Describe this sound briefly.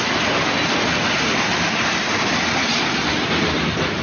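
Long freight train of covered grain hopper cars rolling past close by: a steady rumble and clickety-clack of steel wheels on the rails.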